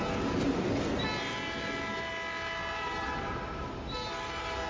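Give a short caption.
Norfolk Southern freight train rolling past, its wheels clacking over the rail joints under a steady rumble.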